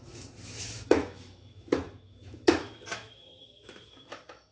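Several sharp taps and knocks of kitchen utensils and containers being handled while ingredients are added to a bowl. The loudest comes just before the middle, with smaller ticks near the end.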